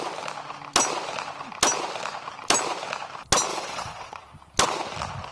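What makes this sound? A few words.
pistol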